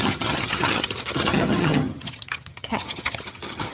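Thin plastic produce bag of broccoli florets crinkling and rustling as it is handled and lifted out of a fridge drawer, loudest about halfway through.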